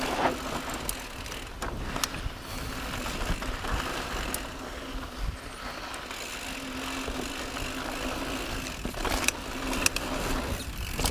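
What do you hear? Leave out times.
Mountain bike ridden fast down a dirt trail: a steady rumble of tyres and wind buffeting the microphone, broken by frequent clicks, knocks and rattles from the bike over bumps.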